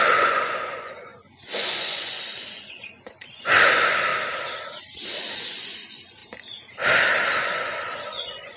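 A woman breathing audibly into the microphone: three rounds of breathing in through the nose and out through the mouth, as a breathing exercise. The breaths alternate louder and softer, roughly one every second and a half.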